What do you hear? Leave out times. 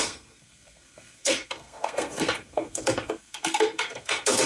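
Irregular plastic-and-metal clicks, taps and knocks from hands working at the presser-foot and needle area of a Brother Innovis sewing machine, fitting the foot for sewing on buttons.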